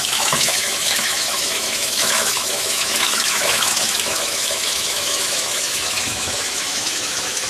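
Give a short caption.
A bathroom sink tap running steadily.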